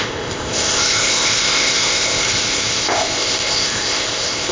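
Semolina and curd uttapam batter sizzling steadily as it lands in hot oil on a nonstick pan. A brief click comes just before the sizzle starts, under a second in.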